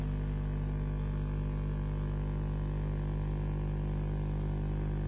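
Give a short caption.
Steady electrical mains hum with a constant static hiss over it, unchanging throughout; no bird calls or other sounds stand out.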